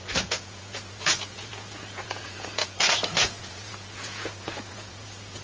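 Plastic Fiskars paper trimmer being handled and set down on a table: a few light knocks and clicks, the loudest two close together about three seconds in, over a steady low hum.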